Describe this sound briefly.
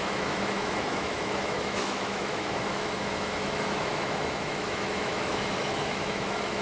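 Injection moulding machine running through a spoon-mould test shot: a steady hydraulic hum with a constant faint high whine.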